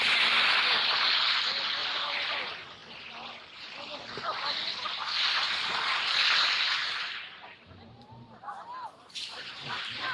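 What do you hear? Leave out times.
Small waves washing onto a sand beach.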